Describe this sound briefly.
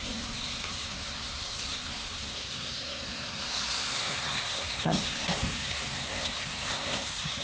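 Chicken, peppers and onion sizzling in a cast-iron skillet.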